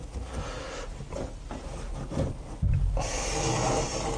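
Handling noise of fluffy wool insulation being pushed into a van door cavity: soft rubbing and rustling, a dull thump about two and a half seconds in, then a hiss lasting about a second.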